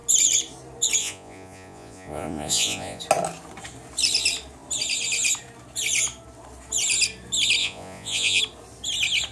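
Baby budgie's raspy begging calls, short high bursts repeated roughly every three-quarters of a second as it is hand-fed from a spoon. A brief low voice sounds about two and a half seconds in.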